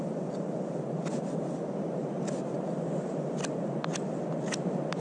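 Knife carving a piece of wood by hand: irregular sharp clicks of the blade biting and taking shavings, coming faster in the last two seconds, over a steady low rushing noise.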